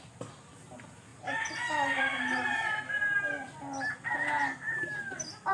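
A rooster crowing: one long call of about two seconds, starting a second in, followed by a shorter call about a second later.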